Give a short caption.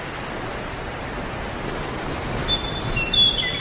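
A steady background hiss.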